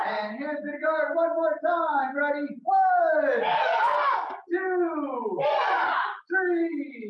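Martial arts students shouting as they kick: several drawn-out yells, about a second each, falling in pitch.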